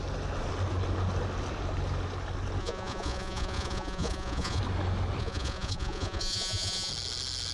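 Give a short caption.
A boat's motor runs steadily at trolling speed, with a constant low hum and water rushing past the hull.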